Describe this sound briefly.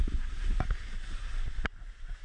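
Sled sliding fast down a packed snow track, heard from a camera mounted on the sled: a rumbling scrape with wind on the microphone and many sharp knocks as the sled and its camera mount jolt over bumps.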